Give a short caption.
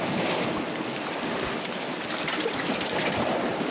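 Sea waves washing against the shore rocks, an even rushing wash that swells and eases, with some wind on the microphone.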